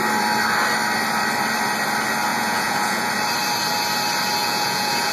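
Servo motor and ballscrew of a CNC-converted Sharp milling machine driving an axis toward its home position during the homing cycle: a steady mechanical whine over a low hum, cutting off near the end as the axis reaches home.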